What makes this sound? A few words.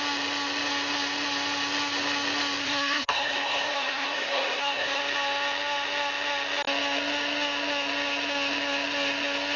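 blender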